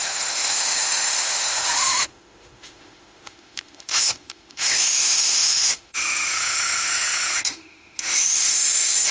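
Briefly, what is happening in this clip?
Small 12-volt cordless drill boring through the metal end cap of an Indian FTR1200 muffler with a twist bit, widening a pilot hole.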